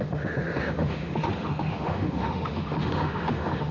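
Scattered light clicks and knocks of the plastic dash bezel and factory stereo of a first-generation Toyota Vios being tugged by hand. The panel does not come free because a screw is still holding it.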